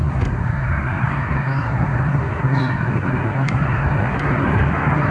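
Steady outdoor rumble of city traffic, with a few faint high chirps; the rumble swells slightly near the end.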